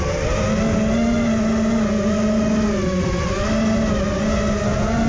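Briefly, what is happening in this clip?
FPV racing quadcopter's electric motors whining.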